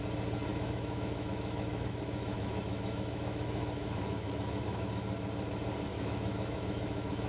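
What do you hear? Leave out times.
1969 small-block Chevy 350 V8 with an Edelbrock four-barrel carburetor idling steadily while its idle is being set.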